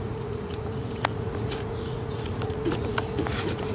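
Small screwdriver turning screws into a plastic camera mounting plate: a few faint ticks and scrapes, one sharper click about a second in, over a steady faint hum.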